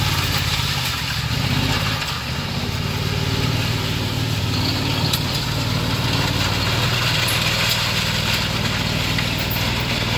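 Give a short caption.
Honda GX690 V-twin engine of a ride-on power trowel running steadily as the machine is driven across the concrete.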